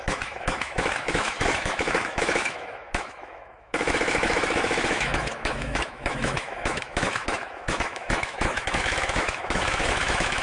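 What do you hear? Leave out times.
Sustained rapid gunfire aimed at a steel armoured shield, shots coming in dense overlapping strings.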